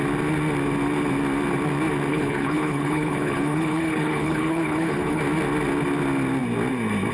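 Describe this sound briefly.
450 race quad's engine running hard on the throttle, its pitch dipping and climbing back several times as the throttle is rolled off and back on. It is heard up close from a mount on the front of the quad.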